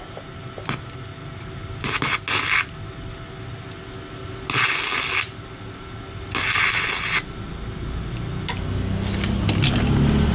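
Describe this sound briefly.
Wire-feed (MIG-type) welder arcing on a motorcycle's steel rear rack.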